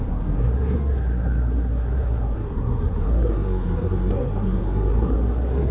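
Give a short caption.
Suzuki Hayabusa's inline-four engine running at low revs as the bike rolls through slow traffic, its note shifting a few times with the throttle.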